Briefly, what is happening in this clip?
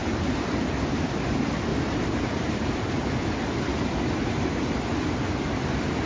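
Floodwater pouring over a concrete dam spillway and churning over rocks below: a steady, loud rushing of turbulent water.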